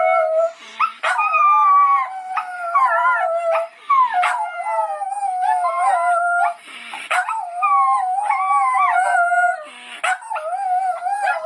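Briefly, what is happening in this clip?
Miniature schnauzers howling.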